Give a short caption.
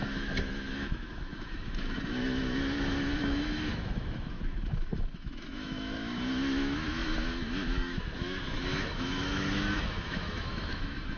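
Enduro dirt bike engine revving up and falling back again and again.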